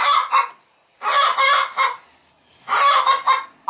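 Barred hen in a nest box squawking and clucking loudly in harsh bursts. Each burst is a few quick pulses, repeating about every second and a half.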